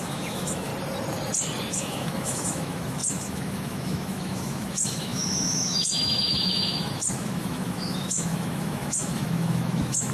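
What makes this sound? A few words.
bird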